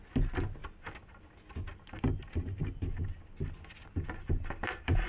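Close handling noise of small parts being fitted by hand: irregular light clicks, taps and rubbing, with one sharper knock about five seconds in.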